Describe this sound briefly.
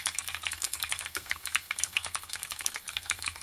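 Fast typing on a Leopold FC750R keyboard with clicky Cherry MX Blue switches whose springs have been lubricated: a dense run of keystroke clicks. It stops briefly several times.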